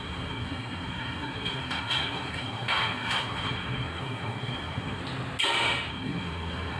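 Short scraping and knocking handling sounds from work on a ceiling fluorescent light fixture, the loudest a sharp scrape about five and a half seconds in, over a steady low hum.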